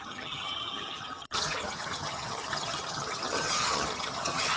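Thick potato, pointed gourd and prawn curry bubbling in a kadai as the last of its water cooks off, breaking off for an instant about one and a half seconds in. A spatula stirring through it near the end.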